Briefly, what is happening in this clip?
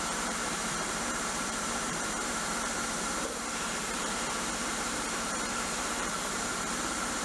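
Sandblasting gun in a blast cabinet spraying grit against a cast iron lid: a loud, steady hiss of compressed air and abrasive, stripping the rust down to bare grey metal.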